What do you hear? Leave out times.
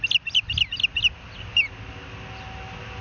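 Osprey calling.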